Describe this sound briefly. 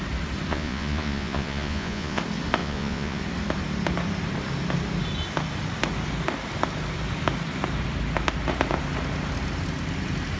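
Aerial fireworks bursting and crackling again and again.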